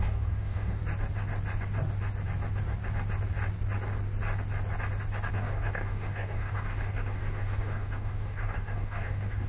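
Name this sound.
pencil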